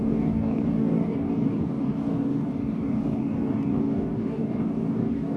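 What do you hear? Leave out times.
Cabin noise on the upper deck of a Boeing 747-400 taxiing at low thrust: a steady drone from its General Electric CF6-80C2 turbofans, with a few held low tones and a low rumble.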